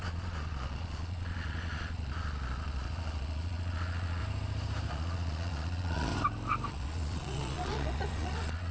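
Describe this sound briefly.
Motorcycle engine running with wind and wet-road noise on the rider's camera while riding in traffic, with a few short horn beeps.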